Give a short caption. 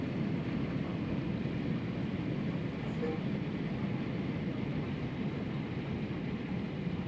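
Heavy rain mixed with hail pouring down steadily, an even, unbroken hiss.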